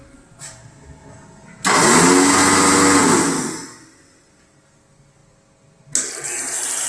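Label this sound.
hand dryer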